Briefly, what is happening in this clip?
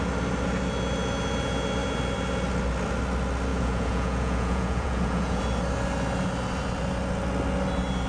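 Komatsu PC100 hydraulic excavator's diesel engine running under load as the machine works its boom and bucket and moves on its tracks, with a steady whine over the engine note that strengthens and fades.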